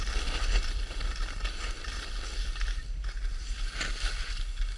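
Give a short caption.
Skis sliding and scraping over snow during a downhill run, with wind buffeting the camera microphone in a constant low rumble.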